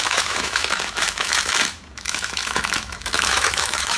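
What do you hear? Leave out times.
Blind-bag packet crinkling and crackling as it is squeezed and pulled at by hand in a struggle to tear it open.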